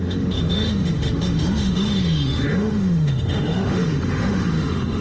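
Many motorcycle engines running together in a moving convoy, their pitch rising and falling again and again as riders open and close the throttle, over a low rumble.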